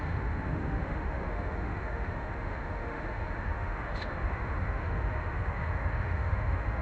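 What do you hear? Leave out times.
Jet airliner engines at an airport.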